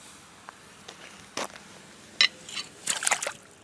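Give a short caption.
Muddy puddle water sloshing and splashing as a torch-cut steel bracket plate is worked about in it.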